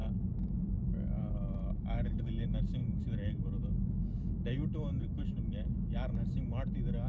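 Steady low rumble of a car driving, heard inside the cabin, under a man talking.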